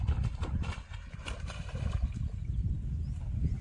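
Wind buffeting the microphone as a low, uneven rumble, with scattered rustles, clicks and splashes as a hooked rohu is hauled through floating water plants toward the bank.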